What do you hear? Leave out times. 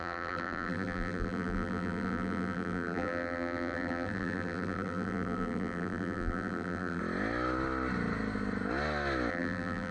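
Honda CRF150R dirt bike's single-cylinder four-stroke engine running on the trail, its pitch rising and falling several times as the throttle is opened and eased off.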